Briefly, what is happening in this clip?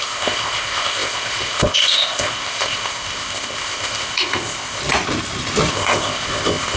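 Chicken and vegetables sizzling as they are stir-fried in a pot to brown the chicken. A wooden spatula knocks and scrapes against the pot now and then.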